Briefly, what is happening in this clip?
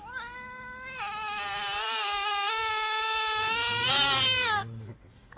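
A black-and-white domestic cat yowling.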